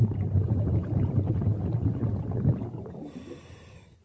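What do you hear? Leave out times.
Scuba diver breathing through a regulator underwater: a short high hiss on each inhale.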